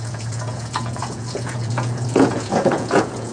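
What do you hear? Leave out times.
Scattered clicks and light knocks of small hardware and tools being handled while an hour meter is fitted to a bandsaw sawmill's frame, over a steady hiss of rain.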